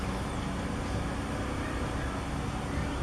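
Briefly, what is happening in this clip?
Steady low background rumble with no distinct events; the slow pour of oil into the jack gives no separate sound of its own.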